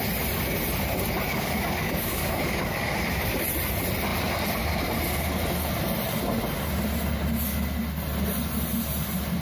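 Passenger train coaches rolling past at close range: a loud, steady rolling noise of steel wheels on the rails.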